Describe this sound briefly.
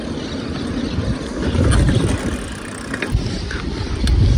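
Wind noise buffeting the microphone and tyre noise on a moving bicycle, with a few sharp clicks and rattles.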